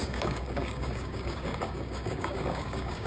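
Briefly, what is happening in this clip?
Hand-cranked plastic manual chopper being turned, its blades chopping fresh peppers into a rough blend: a faint, irregular clicking and rustling.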